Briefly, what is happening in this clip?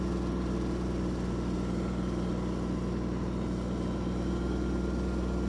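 Small tractor's engine running steadily at a constant speed while driving, carrying a load in a crate on the back.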